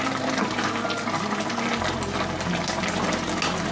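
Ema datshi, a chili-and-cheese stew, bubbling in a wok, with many small pops and ticks and one sharper click near the end as a wooden spatula works through it.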